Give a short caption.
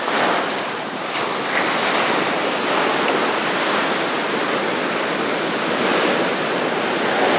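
Ocean surf: waves breaking and washing in a continuous rush.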